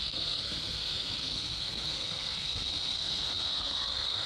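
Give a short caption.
Micro-Trains Z scale F7 model locomotive running on its track loop: a steady high-pitched whir of the tiny electric motor and gear train with wheels on rail, a smooth runner.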